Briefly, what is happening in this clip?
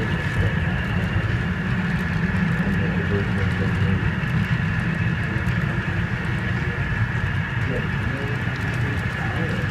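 HO scale model freight trains running on the layout.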